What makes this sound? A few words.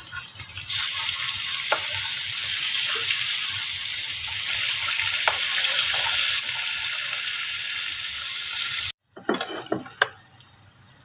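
frying food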